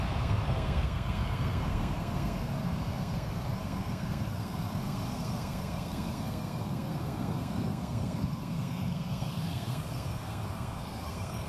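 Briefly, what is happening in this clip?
Business jet's turbofan engines at high power.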